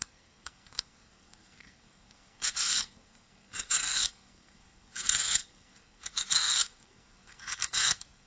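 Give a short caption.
A blade scraping a stick of chalk in short dry strokes, shaving off chalk dust.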